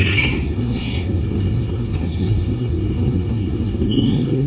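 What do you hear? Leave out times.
Outdoor ambience with animal calls.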